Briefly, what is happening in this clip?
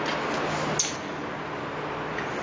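Steady rushing background noise.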